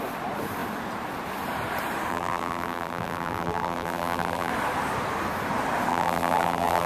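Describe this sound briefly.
Road traffic crossing a highway bridge: a steady rush of tyre noise that swells and eases as vehicles pass.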